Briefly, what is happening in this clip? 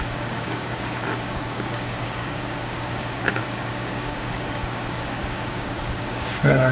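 A few faint light clicks of a thin screwdriver and a small plastic 3D-printed bias tape maker being handled, over a steady low hum.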